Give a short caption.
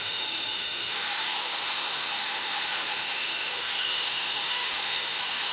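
Band saw running and cutting a thick block of wood along a curve, steady throughout, with a few brief falling sweeps in pitch.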